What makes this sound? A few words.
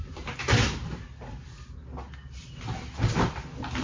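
shopping bags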